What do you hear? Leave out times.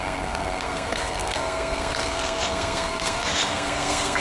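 The small electric motor of a ProBoat BlackJack 9-inch RC catamaran whines steadily under load as it pushes a disabled RC boat.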